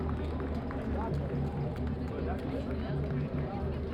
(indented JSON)
{
  "title": "Stadt-Mitte, Düsseldorf, Deutschland - Düsseldorf. Theodor Körner Street, City Marathon",
  "date": "2013-04-28 12:30:00",
  "description": "In the city center during the annual city marathon. The sounds of passengers speaking and encouraging the runners at the street which is blocked for the city. Nearby at the street a group of drummers playing.\nsoundmap nrw - topographic field recordings, social ambiences and art places",
  "latitude": "51.23",
  "longitude": "6.78",
  "altitude": "47",
  "timezone": "Europe/Berlin"
}